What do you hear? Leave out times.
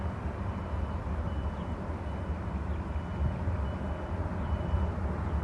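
Jet engines of an Airbus A330-200 at takeoff power during its takeoff roll, heard from across the airfield as a steady low rumble.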